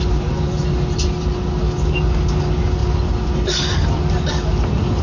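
Airbus A320 cabin noise while taxiing: a steady engine rumble with a constant hum. There is a brief rattle about three and a half seconds in.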